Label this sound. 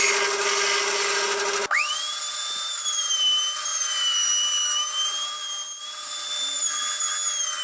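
router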